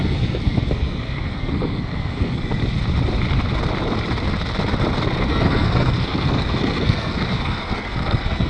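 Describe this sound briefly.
Wind rushing over the microphone with tyre rumble from an e-mountain bike rolling on a slushy gravel road.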